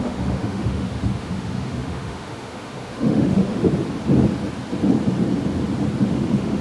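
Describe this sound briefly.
Heavy rain falling steadily.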